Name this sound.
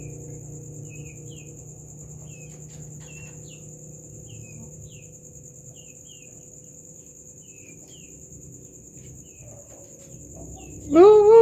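rooster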